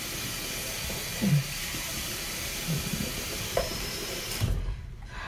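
Bathroom sink tap running warm water with a steady hiss, stopping about four and a half seconds in.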